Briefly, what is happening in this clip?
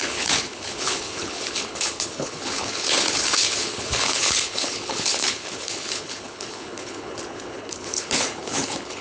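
Bubble wrap and plastic packaging film crinkling and crackling as it is handled and cut open with scissors, with irregular sharp snaps and rustles throughout.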